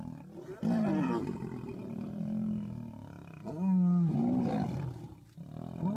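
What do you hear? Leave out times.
Male lions roaring again and again in a fight, two younger males against an older, weakened pride male. The calls are loud, each rising and falling in pitch, coming in quick succession with only short pauses.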